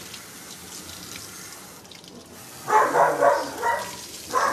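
Water spraying steadily from a grooming-tub hand sprayer onto a wet dog. About three seconds in, short pitched vocal sounds break in louder over the water.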